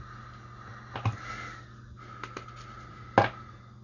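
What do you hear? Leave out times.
Small tools and a solder paste tin being handled and set down on a wooden workbench: a few sharp knocks.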